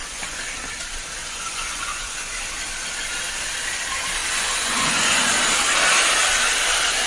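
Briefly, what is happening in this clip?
Wooden 'stream and water' percussion shaker being tilted, its filling running across the inside in a continuous hiss that imitates a babbling stream. The hiss swells and fades.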